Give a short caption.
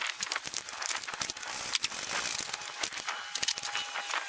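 Irregular metal clicks and knocks of a wrench working the new alternator's mounting bolts and of hands handling the alternator.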